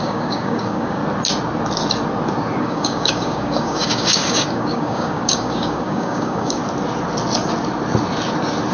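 A person chewing a mouthful of instant noodles, with short, sharp mouth clicks and smacks about once a second over a steady background hiss.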